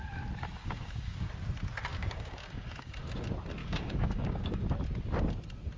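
Wind buffeting the microphone of a rider-mounted camera on a cyclocross bike, with frequent rattles and clicks from the bike bouncing over a rough dirt track.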